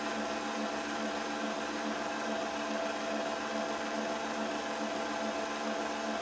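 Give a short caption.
8mm film projector running, a steady motor-and-mechanism whir that holds one even pitch throughout.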